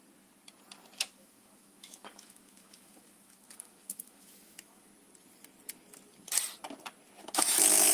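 Electric screwdriver driving a screw into the plastic base of a Dibea D900 robot vacuum: a short burst of whirring, then a louder steady run of about a second near the end. Before it, light clicks and taps of handling screws and parts.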